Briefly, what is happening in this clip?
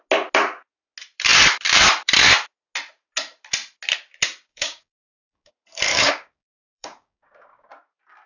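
Small magnetic balls clicking and clacking together as sheets of them are handled, snapped into place and joined. The sounds come in bursts of sharp clicks and rattles with short silent pauses between them.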